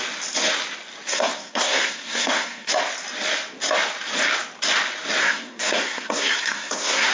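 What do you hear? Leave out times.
Metal spoon stirring crisp roasted puffed-rice chivda in a stainless steel bowl: the dry puffed rice rustles and crunches, with repeated clinks and scrapes of the spoon against the bowl.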